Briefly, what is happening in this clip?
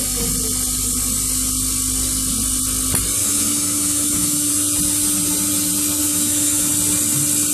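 Small brushed DC motor running unloaded off a homemade transformer power supply: a steady whine with a high brushy hiss, its pitch stepping slightly up and down a few times, with a low steady hum underneath and a few faint clicks.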